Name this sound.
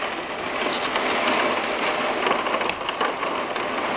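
rain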